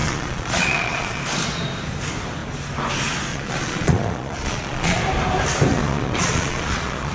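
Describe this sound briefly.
Ice hockey practice on an indoor rink: skate blades scraping the ice, sticks and pucks clacking.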